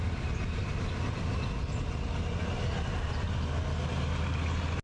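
Heavy diesel railway engine running steadily with a deep, loud hum, cutting off suddenly about four and a half seconds in.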